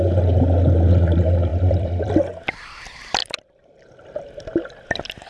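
Pool water heard through an action camera held underwater: a loud steady low hum with bubbling, which cuts off abruptly about two and a half seconds in as the camera comes up out of the water. After that, quieter small splashes and sharp drips of water.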